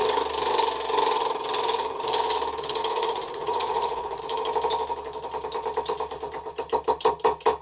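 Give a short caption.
Prize wheel spinning, its clicker ticking rapidly against the pegs.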